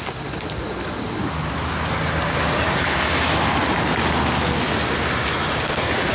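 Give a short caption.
A steady high-pitched insect chorus with a fast, even pulse, over a soft outdoor noise.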